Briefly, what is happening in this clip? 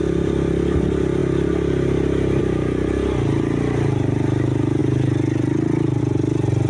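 Small motorcycle engine running steadily under load on a narrow dirt track, heard from on the bike, with its pitch shifting as the throttle changes.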